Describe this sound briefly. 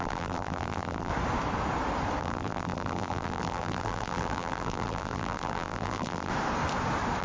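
Steady road traffic noise from cars on a multi-lane city avenue, heard from a moving vehicle, an even rush with no sudden events.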